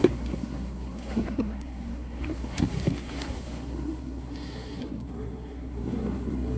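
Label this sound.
outboard motor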